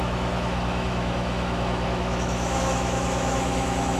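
Monarch 10EE toolroom lathe running steadily, its motor and drive giving a constant hum. A faint high-pitched whine joins about two seconds in.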